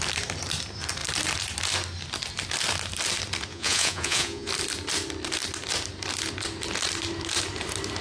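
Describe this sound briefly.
Clear plastic bag crinkling as it is handled and squeezed, with a squishy toy inside; a dense, irregular run of crackles.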